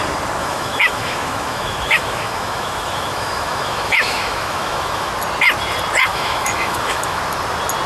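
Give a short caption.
Small dachshund barking.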